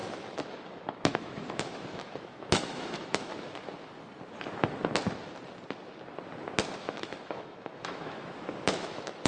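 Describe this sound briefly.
Diwali fireworks and firecrackers going off all around.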